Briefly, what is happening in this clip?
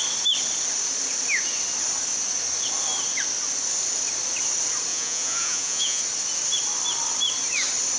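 A steady, high insect drone.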